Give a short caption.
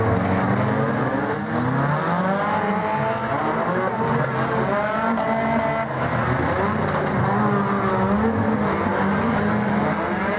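Engines of several small compact cars racing on a figure-8 track, many revving up and down over one another without a break.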